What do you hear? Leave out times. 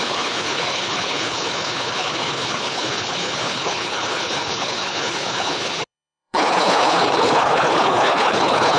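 Water of a small stream rushing and splashing as it cascades over rocks.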